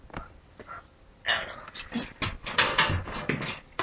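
A person's soft, breathy vocal sounds close to the microphone, in short irregular bursts through the second half, after a few faint clicks.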